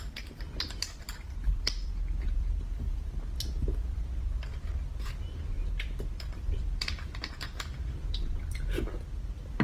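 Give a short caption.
Metal spoon clicking and scraping against roasted beef marrow bones as marrow is scooped out, with close-miked eating sounds in between. The clicks come in irregular clusters.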